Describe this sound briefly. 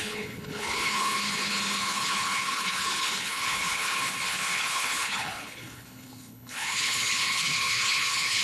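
Corded electric drill spinning a steel wire cup brush against a rusted iron railing to scrub off rust, a faint whine over a scratchy rasp.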